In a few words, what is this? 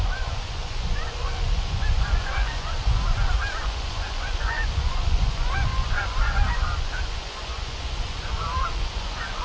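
goose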